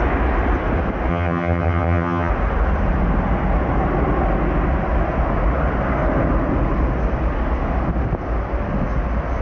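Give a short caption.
Twin-engine jet airliner at takeoff thrust on the runway: a loud, steady roar with a deep rumble underneath.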